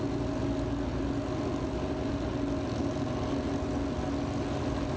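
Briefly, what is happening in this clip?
A Shelby Cobra's V8 idling with an uneven, pulsing lope.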